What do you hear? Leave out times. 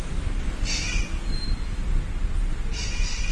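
Steady low rumble and hiss of background noise on the microphone.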